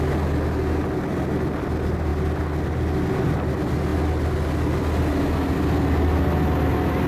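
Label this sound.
boat engine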